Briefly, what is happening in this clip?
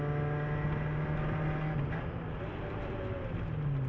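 Suzuki Swift GTI rally car's four-cylinder engine heard from inside the cabin.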